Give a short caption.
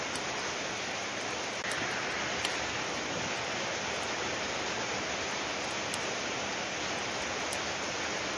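Steady rain falling.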